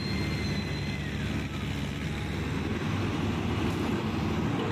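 Diesel tractor engines running hard and steadily under heavy load as two tractors pull against each other in a tug-of-war.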